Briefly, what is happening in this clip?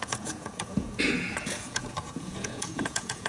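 Typing on a laptop keyboard: irregular, quick key clicks.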